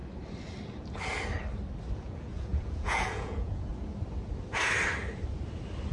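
A man breathing hard through exertion, three forceful exhales about two seconds apart, as he strains through slow triceps reps against a resistance band.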